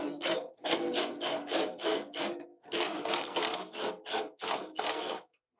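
Ratchet driving out the bolts that hold a mower's back cover, worked in a run of short whirring bursts, about two a second, with a brief pause near the end.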